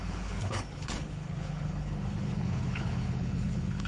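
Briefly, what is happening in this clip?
Tow truck engine idling steadily.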